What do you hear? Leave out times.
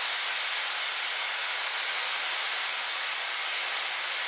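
Blackboxx Super-Vulkan firework fountain burning with a steady hiss as it throws up its column of sparks.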